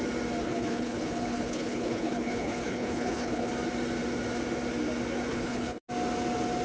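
Diesel engines of an asphalt paver and dump truck running steadily as they lay asphalt, a constant drone with a steady hum. The sound cuts out for an instant about five and a half seconds in.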